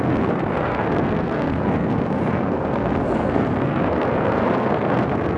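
Loud, steady wind buffeting the microphone on the open deck of a moving harbour ferry.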